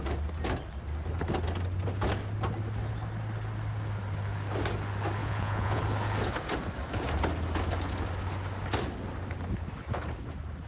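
Heavy earthmoving machinery at work: a diesel engine running steadily under load, with irregular metallic clanks and knocks. The engine note dips briefly a little past the middle, then returns.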